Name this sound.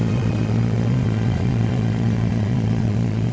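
aircraft engine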